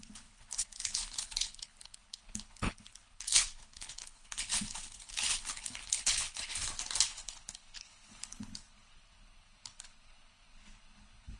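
Foil wrapper of a trading-card pack being torn open and crinkled by hand, a dense crackling for about nine seconds that thins to a few light clicks near the end.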